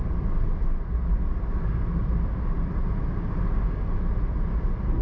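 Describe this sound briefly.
Steady low rumble of a car driving along city roads.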